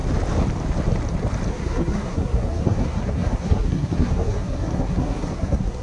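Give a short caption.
Wind buffeting the microphone of a camera carried by a skier running downhill, a steady low rushing.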